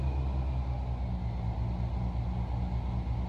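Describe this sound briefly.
Boat motor running steadily under way.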